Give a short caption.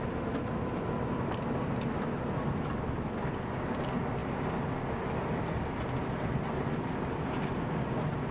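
Bus engine and tyre and road noise heard from inside the cab as the bus drives along at a steady pace. The sound is a steady, even hum with a faint high whine running through it.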